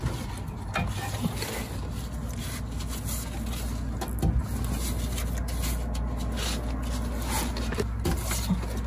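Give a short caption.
Irregular metallic clicks, taps and scraping of a hand tool and gloved hands on a car's rear hub as the 5 mm hex bolt holding the ABS sensor is undone, over a steady low hum.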